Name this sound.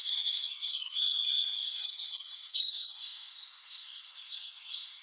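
birds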